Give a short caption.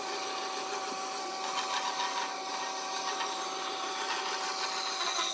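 Band saw running and cutting through a burl wood blank: a steady whine of motor and blade over the rasp of the cut.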